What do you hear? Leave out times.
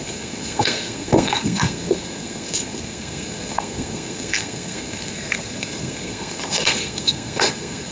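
Scattered sharp clicks and creaks of a 3D-printed plastic tire mold being pried apart with a thin metal blade.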